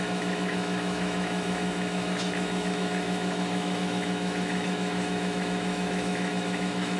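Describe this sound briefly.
Bezzera espresso machine's pump humming steadily during a double-shot extraction.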